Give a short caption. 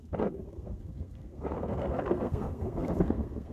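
Wind buffeting the phone's microphone in gusts, a low rumbling noise that swells and fades, with two brief drop-outs where the recording cuts.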